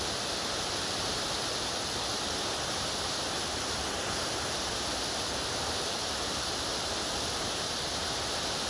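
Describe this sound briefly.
A steady, loud hiss of even noise, strongest in the high range, with no change in level or character throughout.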